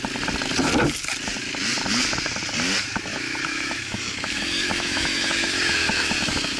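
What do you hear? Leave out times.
Yamaha TT-R125 dirt bike's single-cylinder four-stroke engine running under way, its pitch rising and falling as the throttle opens and closes. Frequent short knocks and rattles come from the bike jolting over the rough trail.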